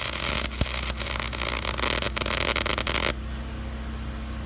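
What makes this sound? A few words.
welding arc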